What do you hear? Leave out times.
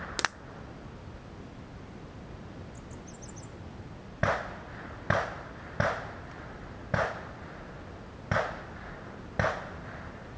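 Shots from a .177 Avenger PCP air rifle heard downrange at the target: a string of about ten reports in two bursts, each with a short ringing tail.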